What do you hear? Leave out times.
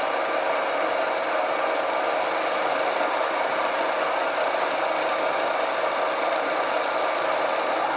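Metal lathe running under load, its insert cutting tool taking a facing cut across a metal face plate: a steady machine drone with cutting noise.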